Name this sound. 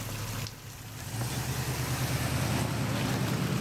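SUV engine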